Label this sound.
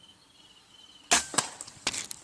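crossbow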